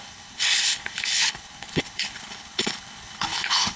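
Scattered sharp clicks and brief rustling, with the loudest clicks coming in a quick pair about three and a half seconds in.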